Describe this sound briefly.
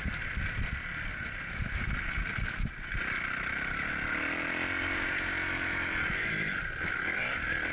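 2009 Kawasaki KX250F's four-stroke single-cylinder motocross engine being ridden hard on a dirt track, revving up and dropping back several times as the rider works the throttle. Heard from an on-bike camera.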